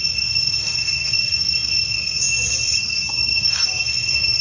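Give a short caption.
A steady, high-pitched insect drone, holding one pitch throughout, with a few faint clicks scattered through it.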